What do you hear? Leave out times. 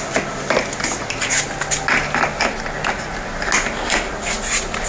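Large plastic interlocking building blocks clicking and knocking as they are handled and pressed together to build up a dome on a block model. An irregular run of short, sharp clicks, a few of them louder.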